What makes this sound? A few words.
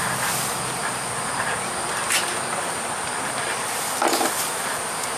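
honeybees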